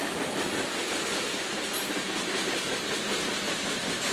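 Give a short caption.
Freight train of covered hopper cars rolling past, a steady rumble of steel wheels on rail, with brief high-pitched wheel squeals a few times.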